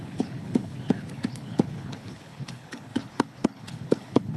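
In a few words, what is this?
chopping knife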